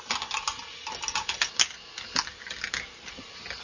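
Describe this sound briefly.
Plastic balls clattering along the tracks of a K'nex ball machine.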